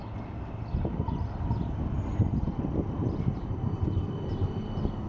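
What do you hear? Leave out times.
CAF Urbos 3 low-floor tram approaching and passing close by, its wheels rumbling on the rails.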